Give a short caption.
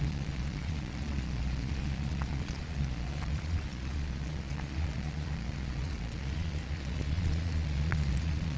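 Steady rain falling on wet paving and grass, over a continuous low rumble.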